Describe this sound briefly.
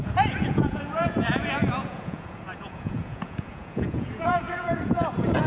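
Wind buffeting the microphone in a rough, gusty rumble.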